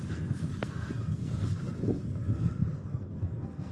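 Wind buffeting the microphone: a continuous, uneven low rumble, with a single faint click just under a second in.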